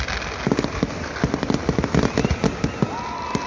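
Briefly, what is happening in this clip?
Festival fireworks display: a dense, irregular run of loud bangs and crackles from bursting aerial shells and ground fireworks.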